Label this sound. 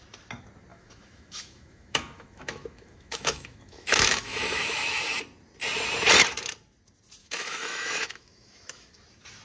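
impact wrench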